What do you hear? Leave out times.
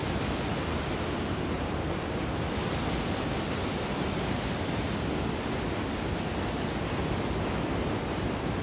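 The Rhine Falls' torrent of water plunging over the rocks, heard close up as a loud, steady rushing roar.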